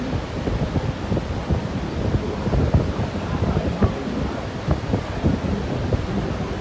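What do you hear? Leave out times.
Steady rushing roar of the American Falls and Bridal Veil Falls and the churning river below them, with wind gusting on the microphone throughout.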